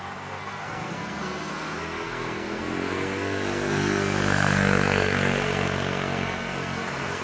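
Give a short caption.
A motor vehicle drives past close by over steady street noise.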